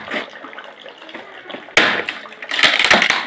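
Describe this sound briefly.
Axe chopping into an upright log of firewood.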